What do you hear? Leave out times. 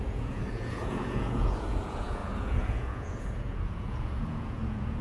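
Road traffic at a city junction.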